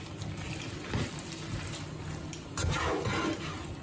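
Plastic slotted spatula stirring chicken and sliced onions in a tomato-paste sauce in a non-stick frying pan, over a faint sizzle. The spatula knocks and scrapes against the pan about a second in, and again around two and a half seconds in.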